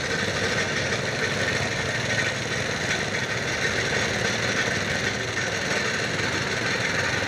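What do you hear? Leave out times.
Diesel engine machinery running steadily and loudly, from an engine-driven laterite block cutting machine and a Cat 424B backhoe loader close by.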